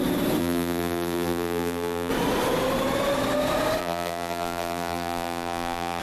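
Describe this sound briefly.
Berlin U-Bahn Type G train pulling away.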